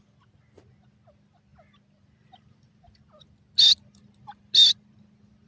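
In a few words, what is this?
francolin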